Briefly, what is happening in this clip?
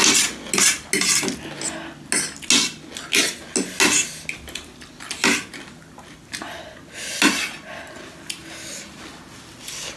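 Metal fork and spoon clinking and scraping against ceramic plates while noodles are twirled and scooped up. Irregular sharp clinks come in clusters, with a couple of short lulls.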